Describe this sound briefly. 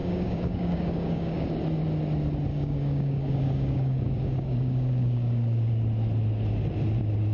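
Kawasaki Z1000SX's inline-four engine running under way, its pitch rising and falling with the throttle through the bends.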